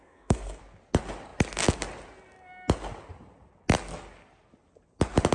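Fireworks exploding: a string of sharp bangs at irregular intervals, each with a short echoing tail, ending in a rapid cluster of bangs.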